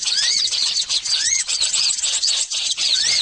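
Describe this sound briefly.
Bird-trapping lure call.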